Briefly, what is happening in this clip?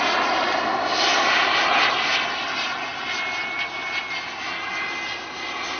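Behotec J55 model jet turbine running in flight: a steady high whine over jet noise.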